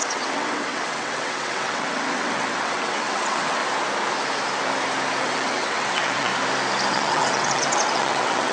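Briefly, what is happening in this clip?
Steady outdoor background noise with a low drone, likely distant traffic.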